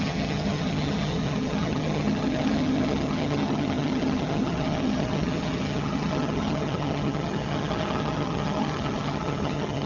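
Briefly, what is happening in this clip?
Pilatus PC-12 NG single turboprop engine and propeller running loud and steady on the ground.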